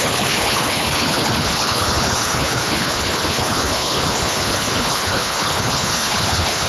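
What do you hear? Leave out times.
Steady, even rush of a waterfall's falling water.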